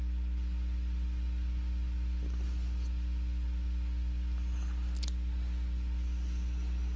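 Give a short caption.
Steady electrical mains hum with a buzz of higher overtones.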